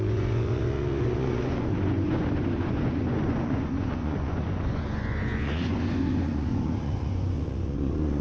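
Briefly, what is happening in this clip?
Suzuki DR-Z400 supermoto's single-cylinder four-stroke engine, recorded on board, revving up and down repeatedly as the bike accelerates out of corners and shuts off into them.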